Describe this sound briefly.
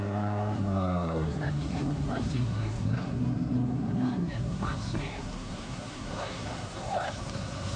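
Tuk-tuk engine pulling hard as the three-wheeler accelerates.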